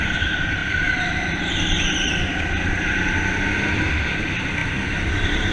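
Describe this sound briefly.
Racing go-karts running on an indoor track, with high whining tones that rise and fall as they go.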